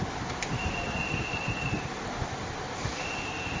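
Steady machine hum with a low, uneven rumble, and a thin high whine that comes in twice.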